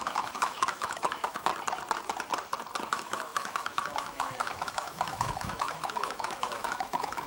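Hooves of a Colombian paso horse under a rider, striking brick paving in a rapid, even clatter.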